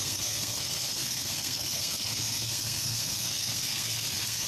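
A steady hiss with a low hum underneath, unchanging throughout.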